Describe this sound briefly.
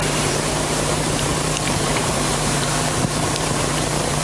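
Steady, loud static hiss with a constant low electrical hum, from the microphone or sound-system feed.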